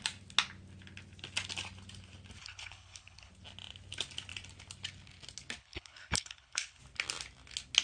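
Plastic blister packaging on a toy card crinkling and crackling as it is pried and peeled open by hand, in irregular sharp clicks.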